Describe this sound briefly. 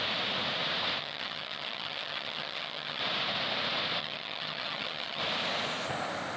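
Surf of a rough sea.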